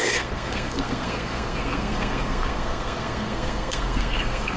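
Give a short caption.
A person slurping spaghetti noodles off a fork.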